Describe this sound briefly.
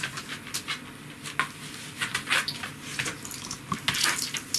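A Welsh corgi's and a cat's claws clicking and paws scuffling on a wooden floor.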